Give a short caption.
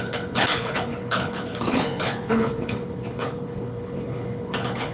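Bursts of metal clicking and clinking as a hand wrench backs a bolt out of a bracket on a steel angle-iron bed frame.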